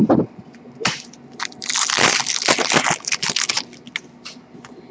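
Foil wrapper of a hockey card pack crinkling and tearing as it is opened and the cards pulled out: a short burst of crackling about a second in, then a longer, denser stretch of crinkling from about two seconds to nearly four.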